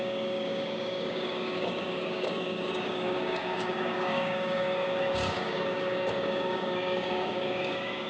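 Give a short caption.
iRobot Roomba i3 robot vacuum running, heard up close from on top of it: a steady motor hum with a whine and brush-and-wheel hiss. A few light knocks.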